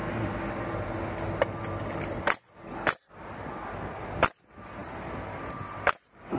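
Pneumatic coil nailer firing nails into lap siding: four sharp shots, irregularly spaced, over a steady hum.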